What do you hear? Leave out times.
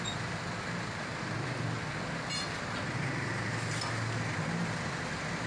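Steady low machinery hum with several sharp metallic clanks.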